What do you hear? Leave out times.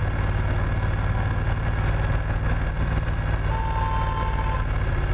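A 900 cc motorcycle engine running steadily at low speed through a bend, with road and wind noise.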